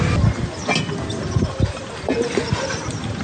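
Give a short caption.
A few scattered knocks and taps of kitchen utensils.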